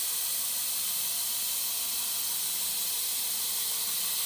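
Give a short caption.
A homemade sawmill attachment's saw cutting timber into feather edge boards as they feed through.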